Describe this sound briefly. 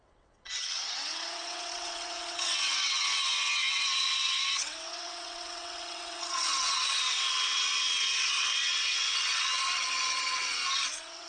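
Handheld power tool working metal: its motor spins up and down several times and runs under load in three long stretches with a harsh, high-pitched noise.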